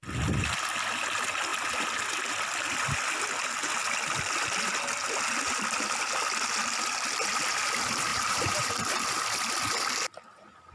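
Shallow stream water flowing quickly over grassy ground and around rocks, a steady rushing that stops abruptly near the end.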